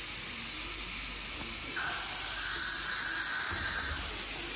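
Dental saliva suction running with a steady airy hiss. A higher-pitched rushing layer joins in about two seconds in and drops away about two seconds later.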